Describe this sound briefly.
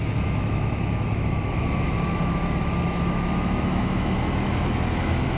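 KTM 790 Duke's parallel-twin engine running steadily under way at about 90 km/h, its pitch wavering slightly with the throttle.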